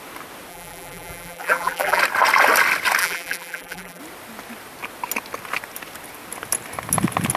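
A dog sloshing and splashing through shallow lake water as it wades out of the lake, a burst of about a second and a half starting about one and a half seconds in. A few faint scattered clicks follow.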